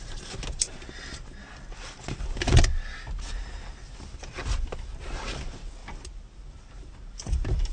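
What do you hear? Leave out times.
Bundled insulated wires being handled and pulled out.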